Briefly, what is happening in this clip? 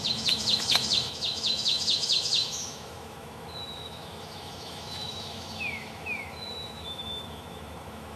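Small songbirds singing faintly.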